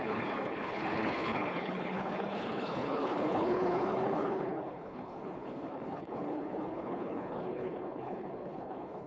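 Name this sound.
car engine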